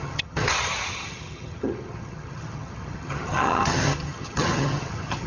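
Basketball coming down from a shot at the rim and bouncing on a hardwood gym floor: a few separate thuds, the loudest about half a second in.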